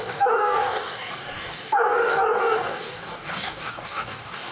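Dogs play-wrestling, one giving drawn-out whining barks. One call ends just as the sound begins, then two more come about half a second and one and a half seconds in.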